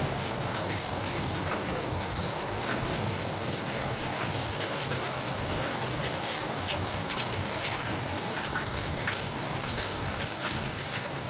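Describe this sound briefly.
Heavy rain falling on corrugated metal roofing.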